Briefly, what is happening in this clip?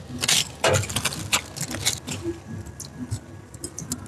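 Water boiling in a pan.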